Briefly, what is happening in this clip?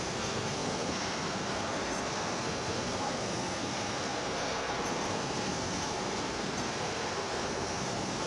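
Steady, loud rushing noise of a magnesium wire treatment station at work, magnesium wire reacting violently in a ladle of molten iron to make ductile iron, with the station's fume extraction.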